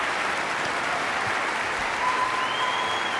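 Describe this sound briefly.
Concert-hall audience applauding steadily just after an orchestra and choir finish, a dense clapping in a large, echoing hall.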